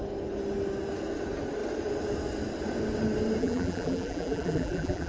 Soundscapes > Urban
Passing Tram 23
field-recording, urban